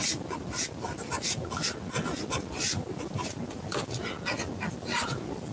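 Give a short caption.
Marker pen writing on paper: a string of short, faint scratchy strokes as numbers, letters and signs are written out.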